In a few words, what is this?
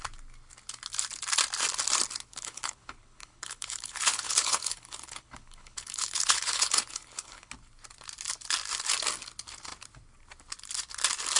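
card pack wrapper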